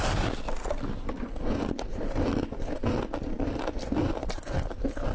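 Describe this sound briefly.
Freezer frost chunks being bitten and chewed close to the microphone: a dense run of crisp crunches, with a few louder crunches standing out.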